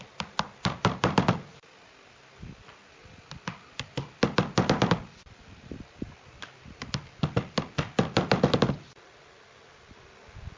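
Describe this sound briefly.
A mallet tapping glued hardwood inlay pieces down into their recesses in a pine tabletop.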